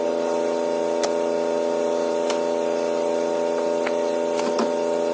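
A steady electrical-type hum made of several low, even tones, with a few faint clicks scattered through it.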